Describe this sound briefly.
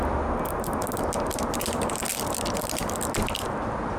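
Plastic shrink-band seal being torn and peeled off a bottle cap.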